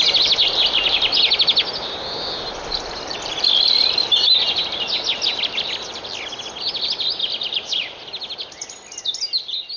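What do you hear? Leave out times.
Woodland birdsong from several birds.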